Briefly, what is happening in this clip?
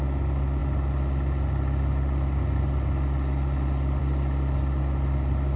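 Diesel engine of a Kobelco SK100-1 hydraulic excavator running steadily while it works.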